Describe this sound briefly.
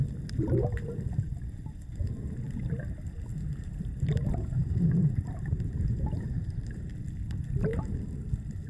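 Underwater sound heard through a camera's waterproof housing.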